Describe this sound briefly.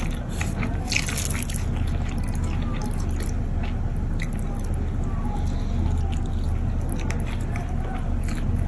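Fingers squashing and mixing boiled rice with a fried egg on a plate: soft, sticky squishes and small wet clicks, over a steady low hum.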